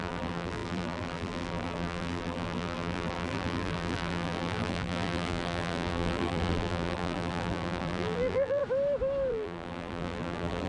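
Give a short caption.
Whitewater rapid rushing steadily around a kayak running it, a continuous noise of churning water.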